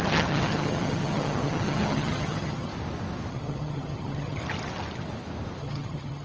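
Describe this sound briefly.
Ocean waves washing onto a beach, with a few louder surges early.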